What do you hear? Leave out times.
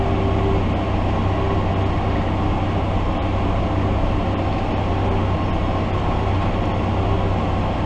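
Fendt 828 Vario tractor's diesel engine and drivetrain heard from inside the cab, running at a steady working speed under load with an even, low drone.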